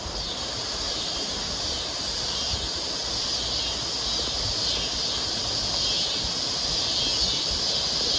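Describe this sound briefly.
Steady chorus of insects chirping in a high, continuous band.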